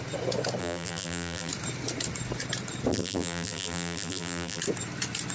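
A single bull trotting on a paved road, pulling a light two-wheeled racing cart: quick, irregular clicking and jingling from the hooves, harness and cart fittings over a steady low hum of the rolling cart.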